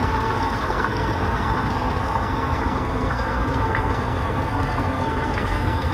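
Cusk (burbot) fillets sizzling in oil in a skillet. It is a steady frying hiss with a few faint pops.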